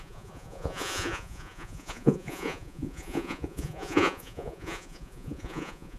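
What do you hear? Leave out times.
A person chewing a mouthful of fried chicken bao close to the microphone: irregular soft clicks and crunches.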